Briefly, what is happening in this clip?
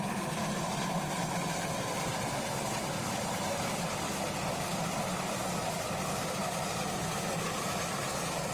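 Lima Shay geared steam locomotive working past with a loaded log train: steady, loud exhaust mixed with the running of the wheels and cars on the rails.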